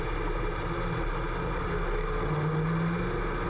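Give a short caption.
Engines running steadily.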